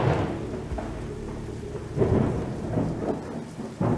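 Thunderstorm: steady rain hiss with deep rolls of thunder, the loudest at the start and another about two seconds in.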